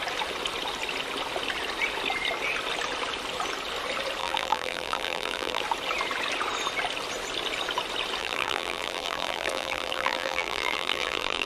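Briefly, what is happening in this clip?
Steady trickling, running water, like a small stream, with occasional small gurgles.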